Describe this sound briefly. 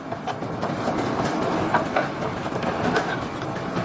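A hand screwdriver backs out screws from the plastic housing of a wood thickness planer, with scattered clicks and clinks of metal on plastic.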